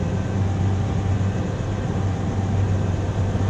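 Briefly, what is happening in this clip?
Steady low diesel hum from a stopped passenger train, its engines idling while it waits at a station.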